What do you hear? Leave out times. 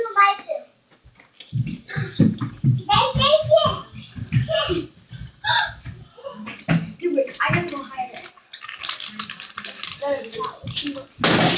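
Household voices, including children's, talking in the background over close-up eating and handling noises.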